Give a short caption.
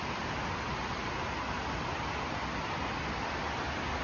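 Steady road traffic, a continuous rush of cars and other vehicles whooshing past.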